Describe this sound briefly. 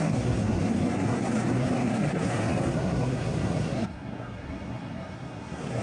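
Heavy shorebreak waves crashing and surf washing, with wind buffeting the microphone.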